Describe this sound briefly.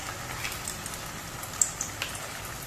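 Egg-coated potato fritters (perkedel) frying in hot oil in a pan: a faint sizzle with many scattered small crackles and pops, over a low steady hum.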